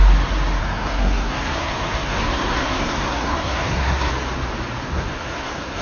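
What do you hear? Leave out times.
Car tyres hissing on a wet road as traffic passes.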